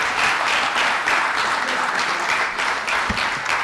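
Congregation applauding steadily, many hands clapping at once, with a brief low thump about three seconds in.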